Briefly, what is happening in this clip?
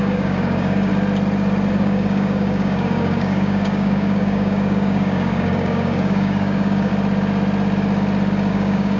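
Kubota BX23S subcompact tractor's small diesel engine running steadily while its loader and grapple lift a heavy log.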